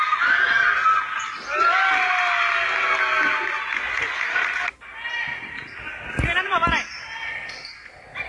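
Indoor basketball game: players and spectators calling out over one another in the gym, then, after an abrupt cut about four and a half seconds in, a basketball bouncing twice on the hardwood floor.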